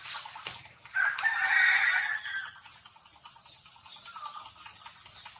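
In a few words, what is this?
rooster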